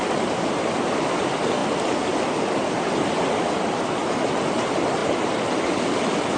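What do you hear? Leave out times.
Shallow rocky river rushing over boulders through riffles: a steady rush of water.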